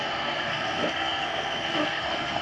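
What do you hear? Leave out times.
Anko semi-automatic coffee machine's automatic milk frother running, a steady hiss as frothed milk streams from its spout into the cup.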